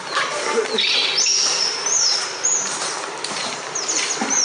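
Outdoor ambience with short, high-pitched chirping calls that fall in pitch, coming in several bunches: about a second in, around two seconds, and again near the end.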